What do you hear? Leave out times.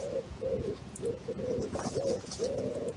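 Pigeon cooing.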